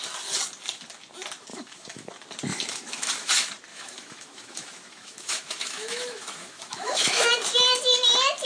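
Gift wrap and tissue paper rustling and tearing as a present box is opened by hand: a string of faint, scattered crinkles and rips. A high child's voice comes in near the end, louder than the paper.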